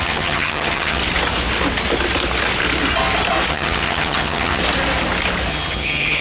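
A crackling hiss with scattered clicks over a steady low hum. About five and a half seconds in, a cricket starts chirping in quick, evenly pulsed high trills.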